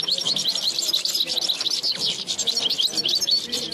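Caged eastern Algerian goldfinch singing: a fast, continuous run of high twittering chirps and trills.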